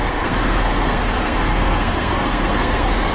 Dresden Hauptbahnhof: Germany - waiting for IC from Prague
station ambience from elevated track 17, IC/ICE trains arrive and depart here. my train is 45min late.